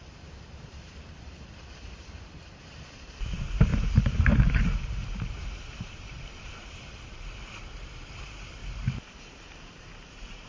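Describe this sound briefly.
Wind buffeting the microphone and water rushing past the hull of a sailing yacht under way.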